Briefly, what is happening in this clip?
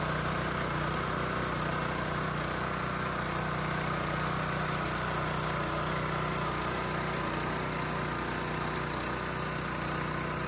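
The small engine of a hand-guided thermoplastic road-marking machine running steadily at an even speed.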